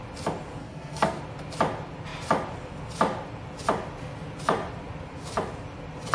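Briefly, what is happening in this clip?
Kitchen knife slicing a red onion half on a plastic cutting board.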